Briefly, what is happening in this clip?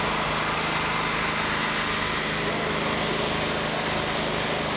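Engine of a heavy-haulage modular trailer rig running steadily as it moves a long load, an even hum that holds at one level throughout.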